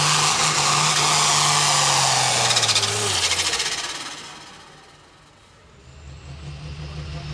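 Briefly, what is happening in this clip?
Hot farm class turbocharged diesel pulling tractors running at full throttle under load.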